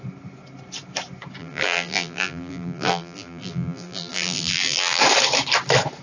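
Hockey trading card packs being opened and the cards handled: scattered flicks and rustles, a sharp rip about two seconds in, and a longer papery rustling stretch from about four and a half to six seconds.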